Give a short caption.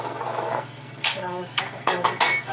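A steady low hum.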